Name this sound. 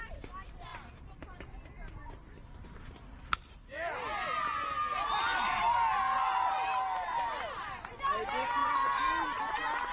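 crowd cheering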